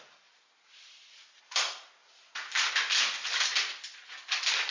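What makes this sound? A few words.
plastic packaging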